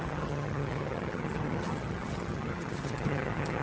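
Distant firefighting water bomber's propeller engines droning steadily as it skims the lake to scoop water and lifts off, with wind on the microphone. One brief knock about two and a half seconds in.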